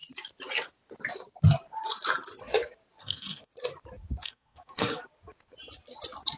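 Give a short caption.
Irregular soft clicks, scratches and crackles with a few low thumps among them, broken by short silent gaps, picked up through a video-call microphone.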